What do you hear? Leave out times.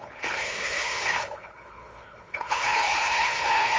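Electric drive motor and gearbox of a toy RC wheel loader whining in two bursts with a wavering pitch.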